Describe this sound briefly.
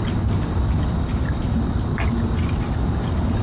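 Night insects, crickets, trilling steadily, with a regularly pulsing higher chirp above the trill. Scattered light clicks and knocks come and go.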